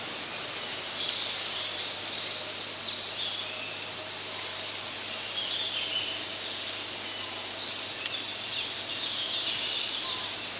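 Outdoor nature ambience: a steady high insect drone with bouts of short, falling bird chirps every few seconds.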